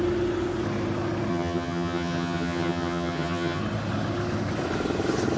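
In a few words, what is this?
boat engine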